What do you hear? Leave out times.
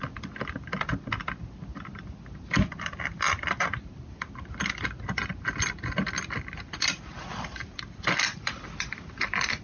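Loose bolts and the upper camshaft bearing section of a BMW N54 cylinder head being handled and worked upward by hand. The sound is scattered small metal clicks and clinks.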